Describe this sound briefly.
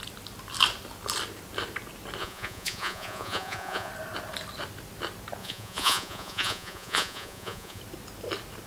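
A person eating close to the microphone, with steady biting and chewing and many sharp, irregular crunches from a crisp raw beef and liver salad.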